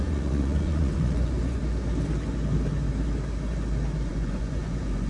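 Engine drone and road noise of a vehicle driving along a highway, heard from inside the vehicle as a steady low hum.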